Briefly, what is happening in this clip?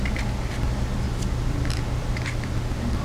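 Scattered light rustles and clicks of stiff paper being handled and pressed shut in the hands.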